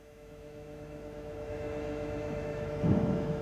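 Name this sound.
hydraulic pump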